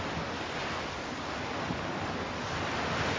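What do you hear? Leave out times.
Ocean surf: waves breaking and washing in.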